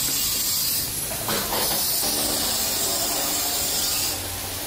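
Notched trowel spreading and combing cement tile adhesive over a concrete floor: a steady gritty scraping hiss, with one short knock a little under one and a half seconds in.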